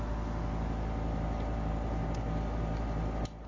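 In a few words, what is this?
machine hum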